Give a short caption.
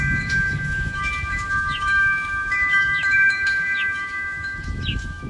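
Chimes ringing.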